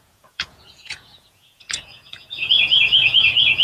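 A few short sharp clicks, then about halfway through a bird starts chirping loudly in a quick repeated run of high notes, about six a second.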